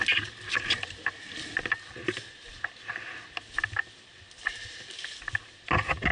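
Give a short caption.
Footsteps crunching through dry leaf litter and twigs in woodland undergrowth, with irregular snaps and brush rustling against the body.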